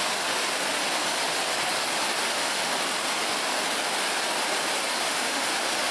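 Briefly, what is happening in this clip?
Floodwater rushing steadily through a breach in a washed-out road crossing, white water pouring over the broken edge of the roadway.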